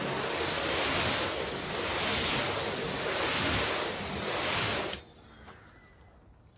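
Pressure washer spraying a jet of water onto a car bonnet: a loud, steady hissing spray that cuts off suddenly about four and a half seconds in.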